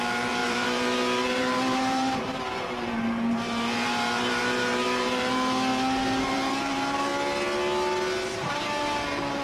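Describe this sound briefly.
Honda Civic EG6's B16A four-cylinder VTEC engine at racing pace, heard from inside the cabin.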